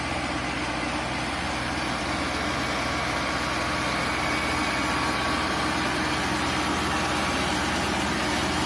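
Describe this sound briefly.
Tractor engine running steadily under load, driving a PTO-driven flail mulcher that shreds crop stubble.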